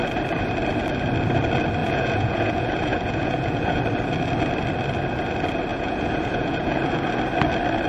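Steady, engine-like background hum with no change in level, and one faint tick shortly before the end.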